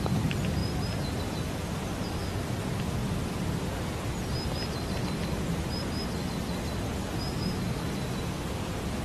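Outdoor background: a steady low rumble with a small bird's high, thin call of two short notes stepping down in pitch, repeated every second or two.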